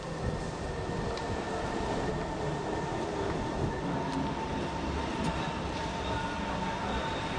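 Kawasaki C151 metro train coming into the platform and drawing to a stop: wheels rumbling on the rails with a steady whine over it.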